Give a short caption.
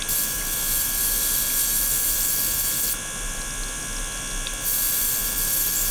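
Steady electrical hum with several high steady tones from small bench equipment.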